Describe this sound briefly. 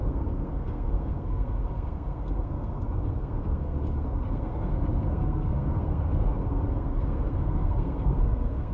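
Steady road noise of a car driving on a highway, heard from inside the car: an even, low rumble of tyres and engine.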